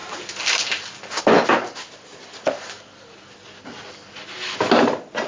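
Handling of a cardboard box and the metal milling attachment it holds: a few rustles and knocks, the sharpest about one and a half seconds in and another about four and a half seconds in, as parts are lifted out and set down.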